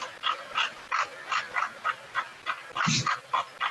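Computer mouse scroll wheel clicking as a document is scrolled: a string of small ticks, roughly three a second, with a louder cluster about three seconds in.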